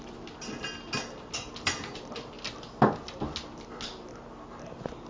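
Samoyed's claws clicking on a tile floor and knocking at its empty stainless steel food bowl, a string of irregular clicks and knocks with one louder knock about two and a half seconds in.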